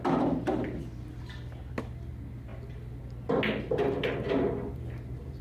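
Pool balls knocking on the table as a shot is played: sharp clacks with a short ring, a cluster right at the start and about two-thirds of half a second in, then another cluster about three and a half seconds in, over a steady low hum.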